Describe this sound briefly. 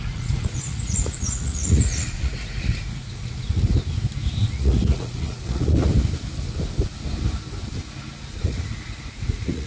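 Outdoor ambience of someone walking with a handheld camera.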